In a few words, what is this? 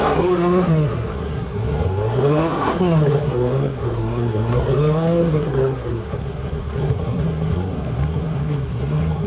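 vehicle engine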